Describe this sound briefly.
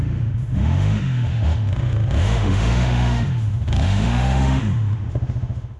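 Yamaha Raptor 700 ATV's single-cylinder four-stroke engine revving up and down repeatedly while being ridden.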